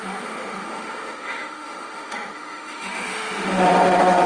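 Wood lathe spinning a pepper mill blank while a hand-held turning tool cuts into the end grain, cleaning out the mouth of the drilled bore. About four seconds in the cut gets much louder, with a steady whine over the motor hum.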